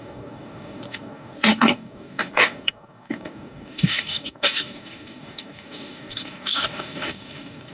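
Kitchen knife on a cutting board as carrots are cut: a few sharp knocks about one and a half seconds in, then scattered lighter clicks and short scraping sounds.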